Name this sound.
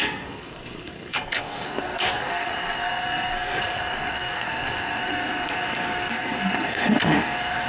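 VCR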